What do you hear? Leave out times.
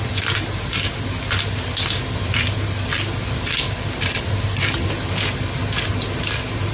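Hand-twisted pepper grinder cracking black peppercorns.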